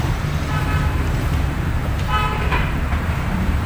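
Two short vehicle-horn toots, about a second in and again past two seconds, over a steady low traffic rumble.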